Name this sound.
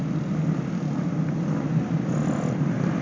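motorcycle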